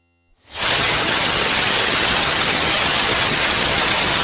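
Steady hiss of television static, fading in quickly about half a second in.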